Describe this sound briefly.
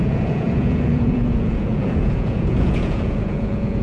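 Van Hool NewA330 city bus with ZF gearbox driving, heard from inside the passenger cabin.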